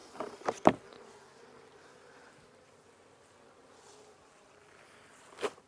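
Honey bees buzzing steadily around an opened nuc box. Several short knocks in the first second, and a sharper one near the end.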